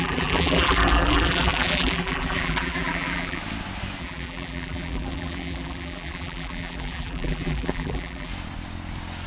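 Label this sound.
motorcycle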